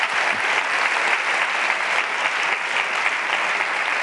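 Studio audience applauding steadily after a punchline, easing off slightly near the end.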